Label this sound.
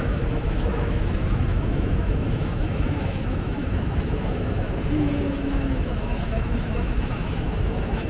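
cicada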